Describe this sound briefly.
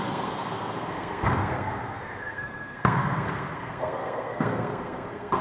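About seven sharp smacks of a wallyball being struck by hands and bouncing off the court walls during a rally, each one echoing in the enclosed racquetball court.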